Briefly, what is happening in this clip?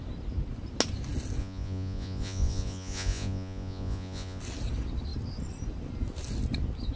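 Small knife slicing a peeled onion on a flat stone, a few short crisp cuts spread through.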